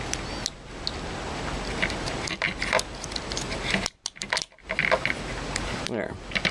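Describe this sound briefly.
Small plastic clicks and taps, scattered irregularly, as the clear plastic gearbox and motor of a mechanical light timer are handled and pressed back together, over a faint steady hiss.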